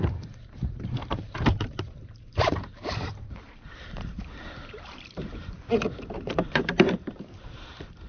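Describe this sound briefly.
Scattered knocks and clunks on the deck of a plastic Hobie Revolution 13 pedal kayak as things are handled on board, over a steady low rumble of wind and water.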